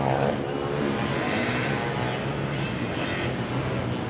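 Motocross dirt bike engines racing around the track, heard from a distance as a steady overlapping buzz. One engine's pitch climbs in the first half-second, then the drone holds even.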